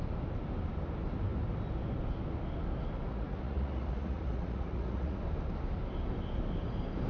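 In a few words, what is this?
traffic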